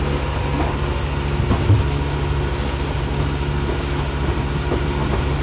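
The catamaran's inboard engine running steadily under way, a constant low drone heard inside the cabin, with one dull thump about two seconds in.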